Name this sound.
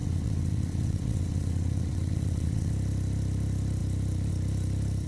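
motorcycle engine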